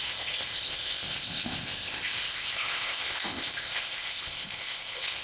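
Egg-battered huauzontle patty frying in hot oil: a steady sizzle with scattered sharper pops, the loudest about three and a half seconds in.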